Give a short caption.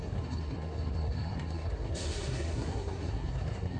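Diesel locomotive engine idling with a steady low hum, heard from above the hood.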